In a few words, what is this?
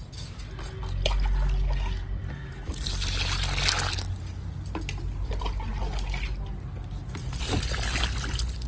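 pouring liquid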